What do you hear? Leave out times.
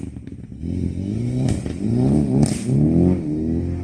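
Toyota C-HR rally car driving away along a dirt stage, its engine revving up and dropping back again and again as it changes gear, fading into the distance.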